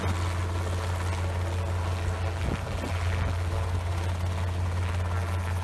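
Robinson R22 Beta II helicopter hovering low and settling in to land: a steady, loud drone of its two-blade rotor and four-cylinder Lycoming piston engine.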